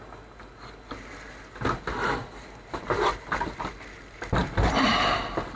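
Hands handling parts: a few scattered light clicks and knocks, short rustling, and a heavier thump about four and a half seconds in.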